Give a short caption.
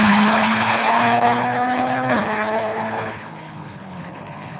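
Rally cars driven hard on a stage.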